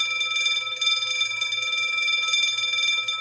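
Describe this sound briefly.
Electric burglar alarm bell ringing without a break, its metal gong giving several high pitches at once with a rapid, even rattle.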